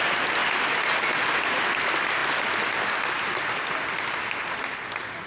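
Banquet audience applauding after a line in a speech, with one pair of hands clapping close by, about three claps a second. The applause fades steadily and dies away near the end.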